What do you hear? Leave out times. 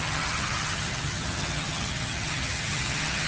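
Steady rushing hiss of a tall waterfall and its spray pounding onto the water below, with a low rumble underneath.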